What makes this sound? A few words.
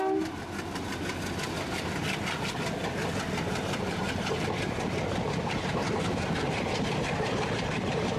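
train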